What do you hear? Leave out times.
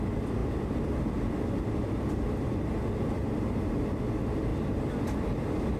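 Steady cabin noise inside an Airbus A320-232 descending on approach, heard from a window seat beside its IAE V2527-A5 turbofan engine: the engine running and air rushing past the fuselage as an even, deep roar. A few faint ticks sound now and then.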